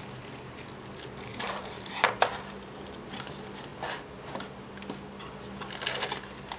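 Small plastic zip-lock bags crinkling and rustling as they are handled and set down, with a sharper tap a little over two seconds in, over a faint steady hum.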